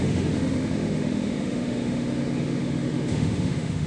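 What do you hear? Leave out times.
An engine running at a steady speed.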